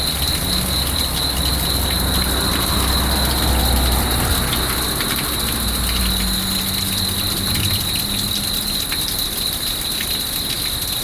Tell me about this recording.
Cicadas, The sound of water, Sony PCM D50